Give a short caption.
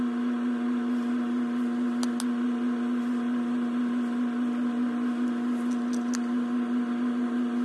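A steady electrical-sounding hum of several held tones.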